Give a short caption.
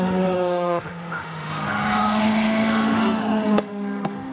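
Engines of a pack of racing hatchbacks, Peugeot 206 GTis among them, driving through a corner: several engines overlap, their pitch dropping and rising again and again as the cars pass one after another.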